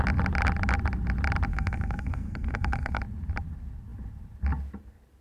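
Bicycle coasting to a stop, with wind rumbling on the camera microphone and rapid clicking from the rolling bike that slows, thins out and fades as it halts. A single knock comes about four and a half seconds in.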